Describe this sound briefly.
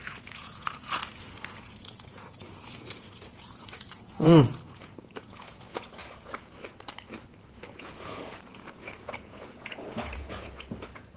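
Close-miked biting and chewing of crispy Popeyes fried chicken: many short crunches and wet mouth clicks.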